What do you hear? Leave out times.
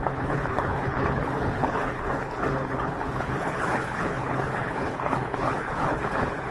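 Electric mountain bike riding on a gravel road: the motor hums with several steady tones that drift slowly in pitch, over the constant crunch and rattle of the tyres on gravel.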